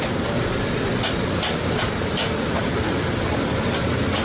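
Steady din of a crowded buffet hall, with several short, sharp clinks of dishes and serving utensils.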